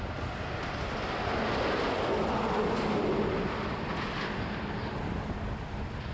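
A flatbed tow truck passing in the oncoming lane: its engine noise swells to a peak a few seconds in and then eases off. Under it is steady wind rumble on a bicycle-mounted microphone.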